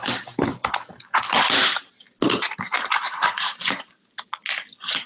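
A small cardboard box and its packing being opened by hand: irregular crinkling, tearing and scraping, with a longer rustle about one and a half seconds in and a sharp snap shortly after.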